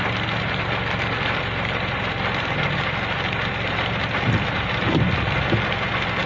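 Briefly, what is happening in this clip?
Steady rain falling, with a low steady hum underneath.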